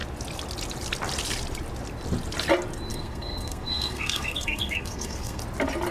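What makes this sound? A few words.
water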